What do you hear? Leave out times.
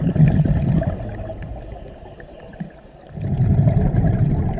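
Scuba diver breathing through a regulator underwater: a short airy hiss on each inhale and a low, gurgling rumble of exhaled bubbles, about three slow breaths.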